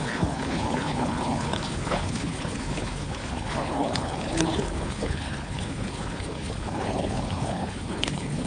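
Cats eating raw minced chicken: wet chewing and smacking clicks, with a low, drawn-out cat call about four times, each lasting about a second, the loudest near the end.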